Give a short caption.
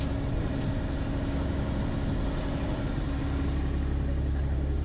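Steady low drone of a shrimp trawler's diesel engine driving the twin-drum trawl winch as its steel cable pays out to set the nets.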